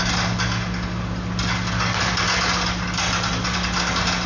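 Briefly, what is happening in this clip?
Hand wire strippers working on the ends of electrical wires: repeated clicks and scrapes of the jaws and of insulation being pulled off, in about six short bursts.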